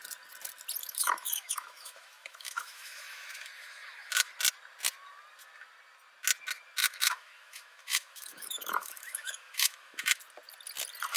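Sped-up time-lapse audio of shingle roof work: a string of sharp knocks at uneven intervals, with high, squeaky warbles between them.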